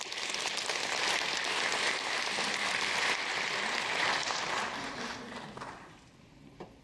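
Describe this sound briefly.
Concert audience applauding.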